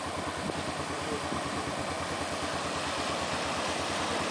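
Toyota Tacoma pickup towing a loaded trailer through deep floodwater: its engine runs under load beneath the rush and splash of the bow wave, growing louder as it approaches.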